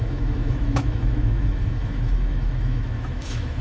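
Steady low rumble of a car heard from inside the cabin, with a single sharp click about a second in.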